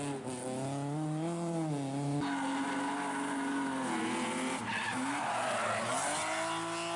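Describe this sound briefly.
Race car engines revving hard through hairpin bends, one car after another: the pitch climbs through each gear and drops on lifting off and shifting.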